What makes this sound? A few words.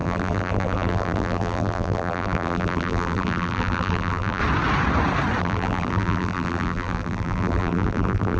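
wind noise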